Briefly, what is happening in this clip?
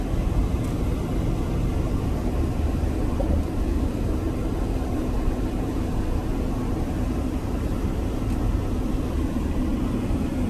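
Steady rumble of road and wind noise from a car travelling at highway speed, with a low hum.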